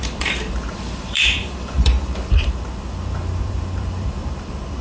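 Sharp clicks and knocks from a small rosewater bottle and a measuring spoon handled over a glass mixing bowl: three clicks come about a second and a half, two, and two and a half seconds in.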